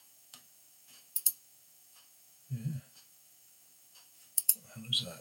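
Computer mouse clicks in quiet room tone: a quick double click about one and a half seconds in and another about four and a half seconds in. A short low murmur of voice comes about two and a half seconds in and again just before the end.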